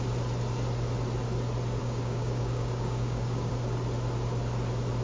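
Ceiling fan running at about a quarter power on a variable speed controller, its three blades all on one side so the unbalanced rotor wobbles: a steady low hum under an even rushing of air.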